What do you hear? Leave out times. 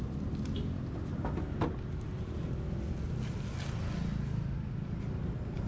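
Steady low rumble of street traffic, with a few short knocks and clicks.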